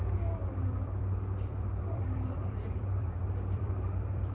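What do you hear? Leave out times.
Steady low rumble of an E235-1000 series electric train heard from its cab, with faint voices in the background.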